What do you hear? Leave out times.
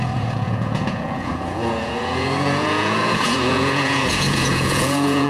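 Ford Fiesta rally car engine revving hard at full throttle, its pitch climbing repeatedly through the gears and dropping sharply on gear changes and lifts for corners, with a few brief dips as the car passes.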